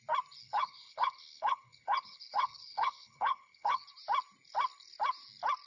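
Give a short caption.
White-breasted waterhen (ruak-ruak) call played from an MP3 bird caller through a loudspeaker to lure waterhens.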